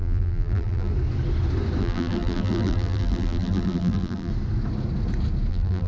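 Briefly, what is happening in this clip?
Roller coaster train running along its steel track, heard from a seat on the ride.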